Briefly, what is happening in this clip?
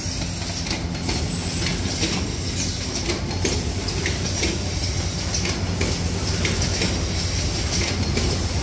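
Octagonal paper tray forming machine running: a steady mechanical clatter with regular clacks as the forming press cycles, over a steady hum.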